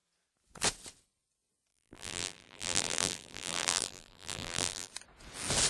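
A single knock about a second in, then from about two seconds in a loud, continuous crackling and scraping of loose packaging foam rubbing over the camera's microphone as it is buried, rising and falling in level.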